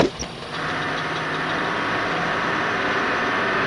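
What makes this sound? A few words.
van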